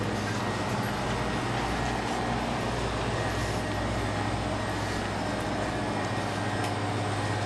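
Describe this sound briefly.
Steady low rumble and hum of store background noise, with a shopping cart rolling along the aisle.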